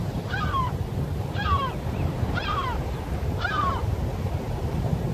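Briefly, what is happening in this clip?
An animal calling.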